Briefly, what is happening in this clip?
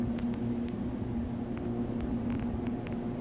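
Steady hum of machinery running in a metalworking shop, holding one even pitch.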